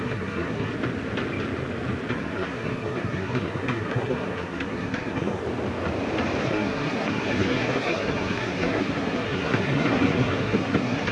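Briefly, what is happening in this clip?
Passenger train running, heard from inside a compartment: a steady rumble with the wheels clicking over rail joints.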